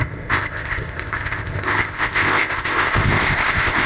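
Plastic bag crinkling and rustling as it is handled and shaken. It starts up about two seconds in and grows into a dense, loud crackle, with a few soft knocks.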